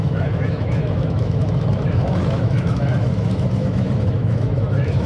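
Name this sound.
dragster engine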